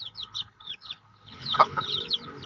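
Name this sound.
chicks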